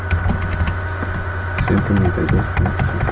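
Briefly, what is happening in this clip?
Typing on a computer keyboard: a run of irregular key clicks as a web address is typed, over a steady low electrical hum.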